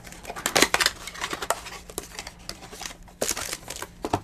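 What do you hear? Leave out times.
The plastic wrapper of a 2019 Absolute Football trading-card pack crinkling and tearing as it is ripped open and peeled off the cards.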